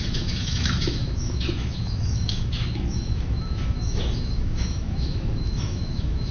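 Close-up mouth sounds of eating plain white rice by hand: soft chewing and finger licking, with sharp lip smacks about one second and two seconds in. Faint short bird chirps sound in the background throughout.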